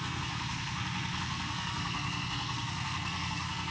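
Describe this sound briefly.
The 22 HP diesel engine of a portable hydraulic water-well drilling rig running steadily while the rig drills. It drives the hydraulic motor and mud pump.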